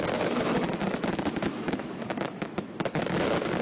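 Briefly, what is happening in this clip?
Aerial fireworks display firing without a break: a dense, continuous barrage of shell bursts and rapid crackling, loud throughout.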